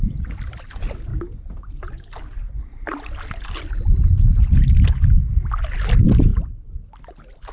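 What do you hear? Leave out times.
Double-bladed kayak paddle strokes.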